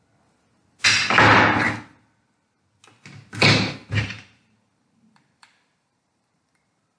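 Two loud bursts of rustling and knocking, each about a second long, as conifer branches are handled on the table close to the microphone.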